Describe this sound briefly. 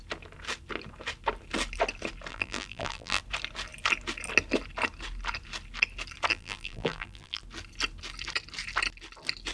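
Close-miked chewing of sauce-coated fried chicken: a dense run of crunching and wet mouth clicks.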